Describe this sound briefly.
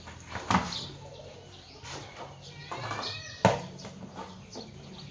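Separate knocks and clatters of parts or tools being handled during a repair.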